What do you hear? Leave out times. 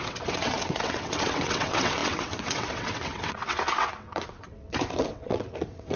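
Frozen sweet corn kernels rattling out of a crinkly plastic packet into a plastic storage box, a dense run of small clicks and rustling.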